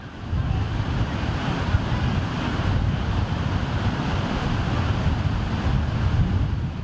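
Surf breaking on a sandy beach, with wind buffeting the microphone as a steady low rumble. It fades in about half a second in and fades out near the end.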